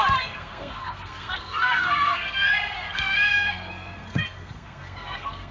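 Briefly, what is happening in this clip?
Women footballers shouting and calling to each other during play, high-pitched calls coming one after another.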